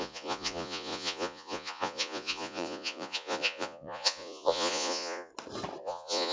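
A man eating rohu fish curry and rice by hand: wet, squishing handling of the fish and rice, then chewing with many small clicks and smacks from the mouth.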